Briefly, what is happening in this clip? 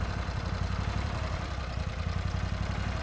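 Lucas Mill 618 portable swing-blade sawmill running steadily under load, its engine driving the circular blade through a beetle-killed lodgepole pine log.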